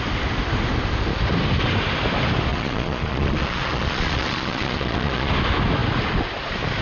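Sea surf washing in steadily, with wind buffeting the microphone in a gusty low rumble.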